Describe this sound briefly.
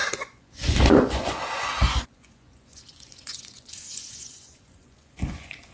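Close-miked food-preparation sounds from a salad bowl: scattered light clicks and rustles as salt is sprinkled and canned tuna is forked out of the tin onto shredded savoy cabbage.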